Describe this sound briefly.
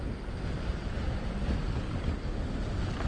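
Wind rushing over the camera's microphone as an Orbea Rallon enduro mountain bike descends a grassy track at speed, mixed with the rolling noise of its tyres and rattling from the bike.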